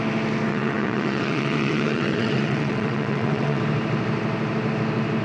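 Fire brigade aerial-platform truck's engine running steadily, an even hum with a constant pitch, keeping the raised hydraulic boom powered.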